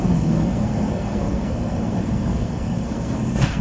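An electric commuter train carriage running along the line, heard from inside: a steady low rumble with a constant hum, and one brief click about three and a half seconds in.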